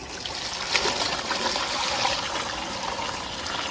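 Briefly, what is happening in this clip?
Water from a garden hose running into a plastic tub and splashing, faint and steady.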